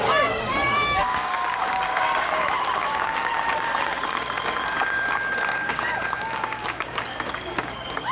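An outdoor audience applauding: many hands clapping in a dense patter, with crowd voices mixed in. The clapping takes over after about a second and a half of voices.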